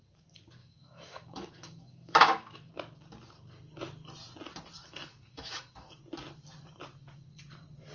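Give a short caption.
Close-miked chewing and mouth sounds of a person eating a rice-and-curry meal by hand.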